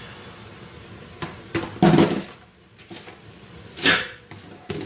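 Several knocks and clatters of kitchen containers being handled and set down, the loudest a dull thud about one and a half seconds in.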